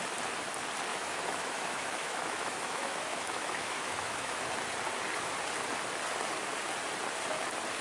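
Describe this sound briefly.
Steady rain falling on wet paving, puddles and foliage.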